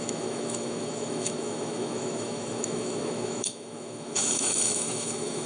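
A bottle rocket fired from a homemade launcher: one sharp bang about two-thirds of the way in, followed by a hissing rush. The bang is the rocket exploding only a few feet away, loud enough to hurt the ear.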